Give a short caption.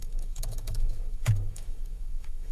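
Computer keyboard typing: scattered key clicks.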